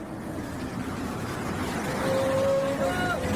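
A bus driving through floodwater close by, its engine and the wash of water getting louder as it draws level and passes. Near the end a short held call rises in pitch over it.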